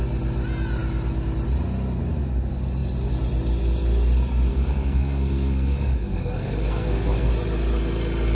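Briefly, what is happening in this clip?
Sports-car engine idling.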